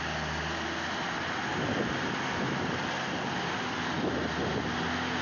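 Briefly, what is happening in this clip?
Heavy diesel vehicle engine running in a container yard.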